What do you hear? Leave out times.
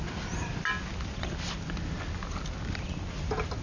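Metal cookware clinking and knocking.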